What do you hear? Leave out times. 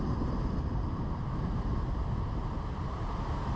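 Car driving on the road.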